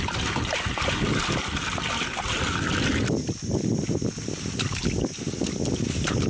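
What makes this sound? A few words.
pouring water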